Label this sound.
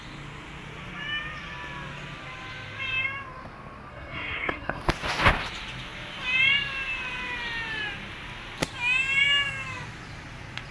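kitten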